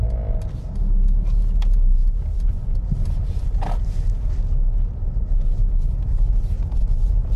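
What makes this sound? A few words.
car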